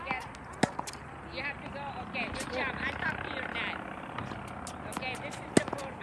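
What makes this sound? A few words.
tennis racket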